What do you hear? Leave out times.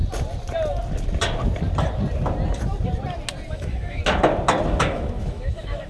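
Indistinct voices of people talking, under a loud, uneven rumble of wind on the microphone.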